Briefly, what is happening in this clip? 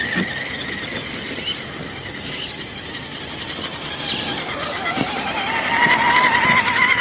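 Electric motor and gear drivetrain of a radio-controlled Axial Wraith crawler whining as it drives through snow.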